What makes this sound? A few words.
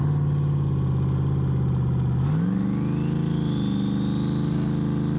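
car engine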